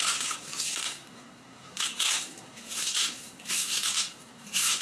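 Hand-twisted salt grinder crunching salt crystals in short grinding bursts, about five of them, with a longer pause after the first.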